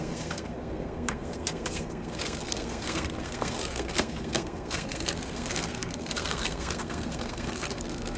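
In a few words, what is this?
handling noise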